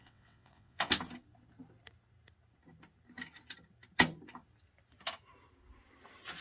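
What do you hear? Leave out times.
Scattered clicks and snaps of a stereo receiver's spring-clip antenna terminals as a thin antenna wire is pushed in and pulled out.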